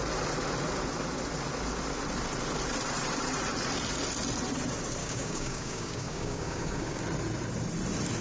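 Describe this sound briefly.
Automatic car wash heard from inside the car: water spray and rotating brushes scrubbing over the windshield and body, a loud steady rushing.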